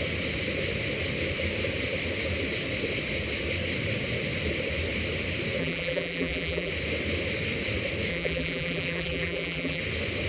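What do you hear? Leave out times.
Steady, unchanging rush of flowing river water.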